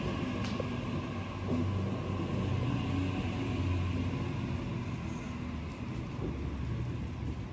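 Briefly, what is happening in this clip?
Sydney double-deck electric passenger train alongside the platform, giving a steady low hum and rumble from its motors and onboard equipment.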